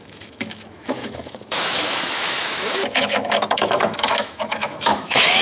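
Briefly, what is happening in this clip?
Cordless drill-driver running in several short bursts, backing screws out of a wooden crate lid.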